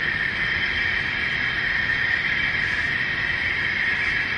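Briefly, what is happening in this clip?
Model diesel locomotives running steadily along the layout track, making a constant even running sound with no breaks.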